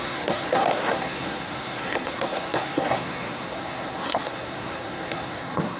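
Tin snips chopping out plastic screw posts inside an enclosure lid: a series of sharp, irregularly spaced snaps and clicks. Near the end there is a knock as the snips are set down on the wooden table.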